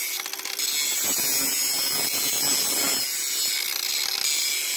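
Hitachi angle grinder grinding the inside edge of a steel delimbing knife on a Logmax processor head to sharpen it: a steady high grinding whine, dipping briefly about half a second in.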